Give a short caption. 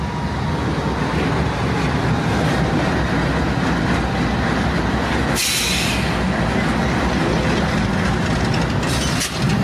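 CN GE C44-9W diesel-electric locomotive running steadily as it rolls slowly past, with wheel and rail noise.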